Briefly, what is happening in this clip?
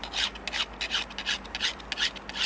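Chainsaw chain being sharpened with a hand file.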